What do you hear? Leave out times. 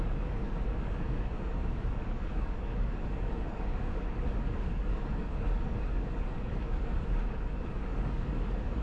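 Steady road noise of a car driving at highway speed: tyre and wind noise over a deep, even rumble.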